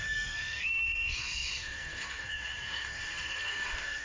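Tropical forest insects calling in steady, high-pitched whistling tones, several at different pitches. Some switch on and off, over a continuous high hiss.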